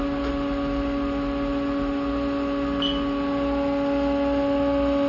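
Steady electrical hum of a powered-up Haas CNC vertical mill, several steady tones over a low rumble. A faint, brief chirp about halfway through.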